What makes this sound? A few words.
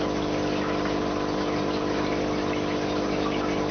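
water pump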